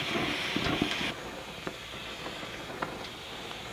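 Oxy-acetylene cutting torch flame hissing steadily as it plays over a steel disc blade, with a few faint ticks. The hiss drops noticeably in level about a second in.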